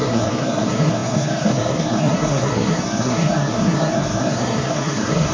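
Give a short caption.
Helicopter cabin noise in flight: a steady engine and rotor drone with a constant high whine.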